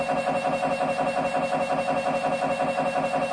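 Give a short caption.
Siemens Symphony Maestro Class 1.5 T MRI scanner running a scan sequence.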